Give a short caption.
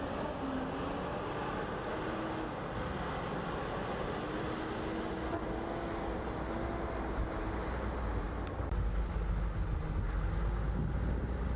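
John Deere 7920 tractor's six-cylinder diesel engine working under changing load as it pushes and compacts chopped maize on a silage clamp with a front push blade, the revs rising and falling, with a high whine that rises and falls along with them.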